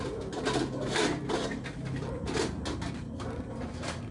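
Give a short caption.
Clear plastic sheeting crinkling while a stainless-steel baking rack knocks and clinks as it is handled: an irregular string of sharp clicks and knocks.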